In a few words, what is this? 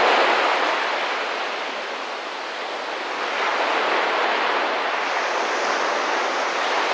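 ocean waves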